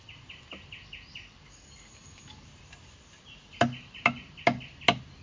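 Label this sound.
wood chopping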